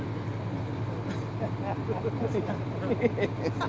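Men's voices talking and laughing off-mic over a steady low hum of background traffic.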